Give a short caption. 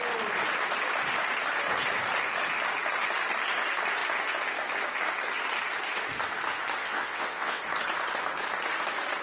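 Concert audience applauding steadily after the last chord of a viola and cello duo.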